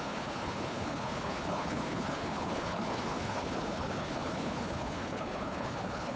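Ocean surf breaking and washing up the beach: a steady, unbroken rush.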